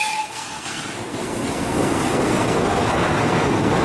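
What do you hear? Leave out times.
Northern Ireland Railways diesel multiple unit running through the station on a curve.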